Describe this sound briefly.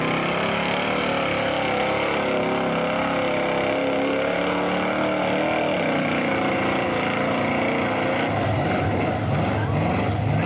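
Lifted square-body Chevrolet pickup engines revving hard through a mud bog pit, the pitch rising and falling again and again as the big tires spin and churn through mud and water.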